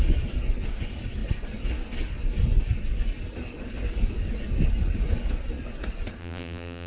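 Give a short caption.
Mountain bike riding over rough trail: wind rushing over the action camera's microphone, with tyre rumble and knocks from the bike on the bumps.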